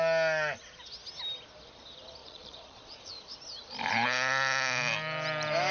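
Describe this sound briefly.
Sheep bleating.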